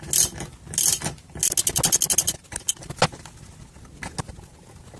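Socket ratchet wrench clicking in short bursts as it tightens a bolt threaded onto a cylinder-head stud, with a fast run of clicks about two seconds in and a sharp single click a second later, then a few faint ticks.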